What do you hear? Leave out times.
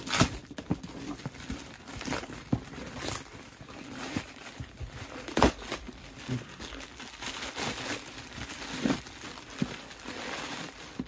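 Plastic mailing bag sealed with fragile tape crinkling and tearing as it is pulled open by hand. The rustle is irregular, with a few sharper rips along the way.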